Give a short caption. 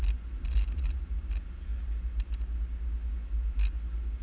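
Car driving at highway speed, heard inside the cabin: a steady low rumble of road and engine noise.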